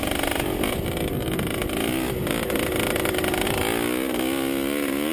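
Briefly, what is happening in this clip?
Montesa Cappra two-stroke single-cylinder scrambler engine under race throttle, heard from the rider's helmet. Its pitch rises and falls over and over as the throttle is opened and shut around the track.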